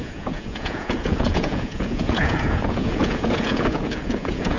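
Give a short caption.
Trek Slash full-suspension mountain bike descending a rough dirt trail: Bontrager Kryptotal tyres rolling and crunching over dirt and loose stones, with a continuous rumble and frequent knocks and clatter from the bike over bumps.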